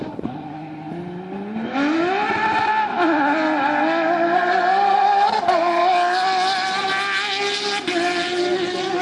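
Porsche 997 GT3 rally car's flat-six engine under hard acceleration: a quick blip of revs, then the pitch climbs steadily for about a second and a half. It drops once for an upshift about three seconds in, then holds a high, loud, steady note at full throttle.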